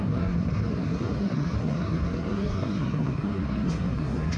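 Elevator car travelling with its doors shut: a steady low hum and rumble, with a faint click or two near the end.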